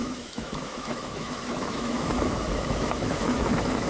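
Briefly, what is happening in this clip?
Mountain bike riding fast down a dirt trail: tyres rolling over the ground, with the bike rattling and knocking over bumps.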